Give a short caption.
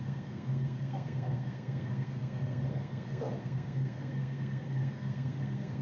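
Steady low machine hum with a thin, faint high whine above it, like an appliance or air-conditioner motor running.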